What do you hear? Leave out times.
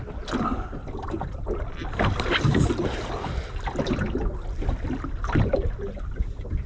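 Wind buffeting the microphone on a small boat at sea, with scattered knocks and clicks from handling on deck.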